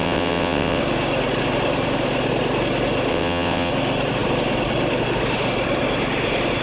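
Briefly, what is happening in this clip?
Steady running of a moving vehicle: an engine droning evenly under a rushing haze of travel noise, with no change in pace.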